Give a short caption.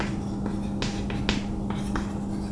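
Chalk writing on a blackboard: a run of short, irregular scratches and taps as words are chalked, over a steady low hum.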